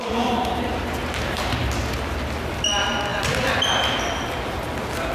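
Indoor futsal game in a gym hall: the ball being kicked and bouncing on the hard floor with several sharp knocks, and sneakers squeaking on the floor twice, about three and four seconds in, all with the hall's echo.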